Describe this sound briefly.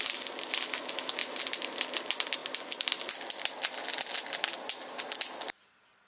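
Angle grinder with an abrasive disc grinding the steel blade of a rebar sword, its pitch wavering as it is pressed into the metal.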